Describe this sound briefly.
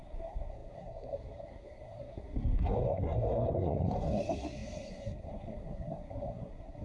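Scuba diver breathing through a regulator underwater.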